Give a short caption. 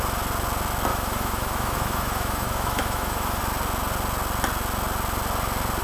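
Steady low hum and hiss of room tone.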